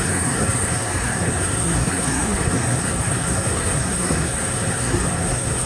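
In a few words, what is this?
diesel generator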